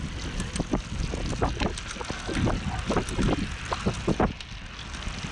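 Wind buffeting the microphone of a camera mounted on a moving homemade carbon fiber recumbent bicycle, over a low rumble from the ride, with a run of sharp knocks and rattles that eases off near the end.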